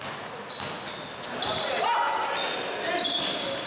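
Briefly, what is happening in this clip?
Indoor basketball game in a large echoing gym: voices of players and spectators shouting and calling over one another throughout, with the ball bouncing on the court.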